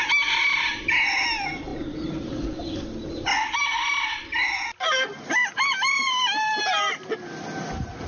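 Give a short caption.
Roosters crowing, one call after another, loud.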